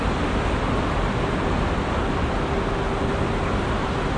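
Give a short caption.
City street traffic.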